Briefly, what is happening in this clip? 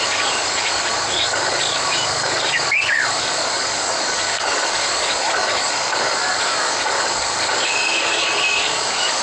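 Steady high-pitched chorus of insects.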